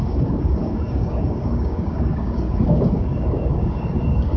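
Cabin of a JR Central 373 series electric train running at speed: a steady low rumble of wheels on rail. A faint thin high whine comes in about three seconds in.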